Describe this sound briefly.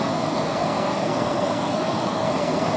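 Hotery HZ-8389 brazing torch burning LPG, heating a copper capillary-to-tube joint.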